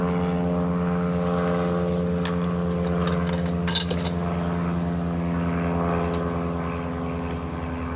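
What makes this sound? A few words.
engine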